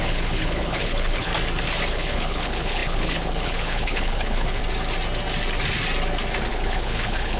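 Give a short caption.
Kverneland mouldboard plough cutting through stony soil: stones and earth scraping and clinking against the steel shares and mouldboards in a constant crackling rattle, with a steady tractor engine hum underneath.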